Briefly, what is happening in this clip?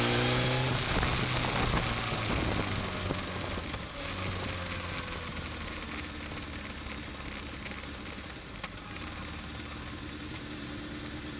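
Sport motorcycle engine running under the rider while riding at moderate speed, its pitch shifting with the throttle, with wind noise.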